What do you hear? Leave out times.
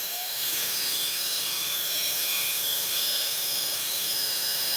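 Angle grinder mounted in a chop-saw stand cutting through rectangular steel tube with an abrasive cutoff disc.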